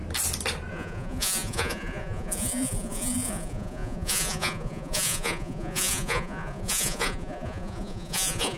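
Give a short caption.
Handheld plastic trigger spray bottle spraying a cloth face mask: about a dozen short hissing squirts, many in quick pairs, one trigger pull after another.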